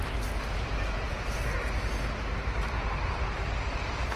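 Steady low rumble with a broad hiss of outdoor background noise, with no distinct events.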